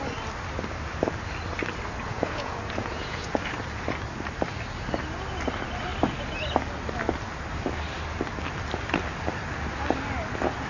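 Footsteps on an asphalt path, a steady walking pace of about two steps a second, with faint curving pitched calls or voice-like sounds in the background.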